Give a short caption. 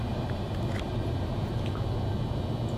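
Benchtop algae centrifuge running at speed: a steady, even high whine over a low hum.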